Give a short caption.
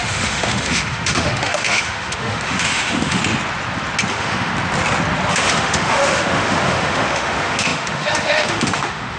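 Skatepark sound: scooter wheels rolling on tarmac and ramps with frequent sharp clacks and knocks, under children's voices and calls.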